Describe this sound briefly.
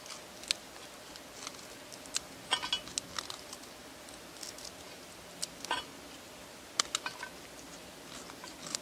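Irregular small snips and clicks of hand work with a small cutting tool close to the microphone, over a faint steady hum.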